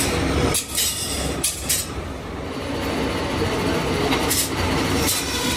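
Old belt-driven metal lathe running with a steady rumble, broken by a few sharp metal clanks as it is worked by hand: several in the first two seconds and a couple more later.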